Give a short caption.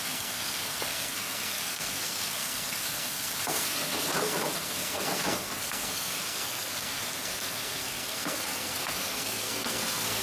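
Ground pork, sliced eggplant and onion sizzling steadily in a frying pan, with a spatula now and then scraping and knocking against the pan as the food is turned.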